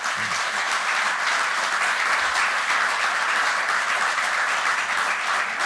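Audience applauding: dense, steady clapping from many people that starts abruptly and holds for several seconds.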